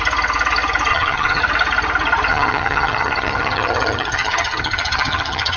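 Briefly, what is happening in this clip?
New Holland 3630 tractor's three-cylinder diesel engine running steadily under load as the tractor climbs and crawls through loose sand.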